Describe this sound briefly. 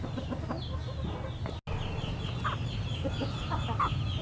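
Farmyard chickens clucking and calling, with steady high chirping behind them.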